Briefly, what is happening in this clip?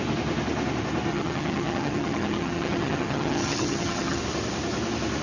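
An engine idling steadily, a loud even drone with no change in speed.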